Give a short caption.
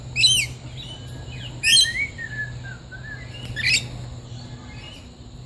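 Rainbow lorikeet screeching.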